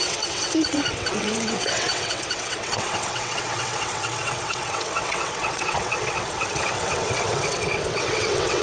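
Bicycle rolling along a concrete sidewalk: steady tyre and rattle noise with a faint quick ticking, and a couple of sharp knocks as it goes over bumps, about three and six seconds in.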